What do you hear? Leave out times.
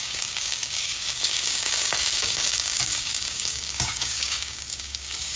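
Marinated chicken pieces sizzling in hot oil in a stainless steel skillet, with a metal spatula scraping and clinking against the pan as the pieces are stirred and turned.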